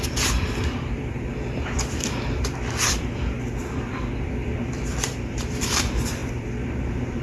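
Handmade cardstock greeting cards being handled: a few short paper rustles and taps as cards are picked up and moved, over a faint steady low hum.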